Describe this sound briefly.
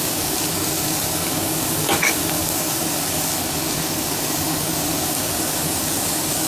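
Bitter gourd and garlic sizzling in hot oil in a pan, stirred with a spatula.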